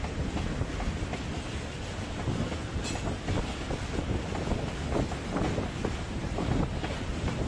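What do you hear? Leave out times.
Freight train of railway tank wagons rolling past, steel wheels clattering over the rail joints in a steady stream of irregular knocks.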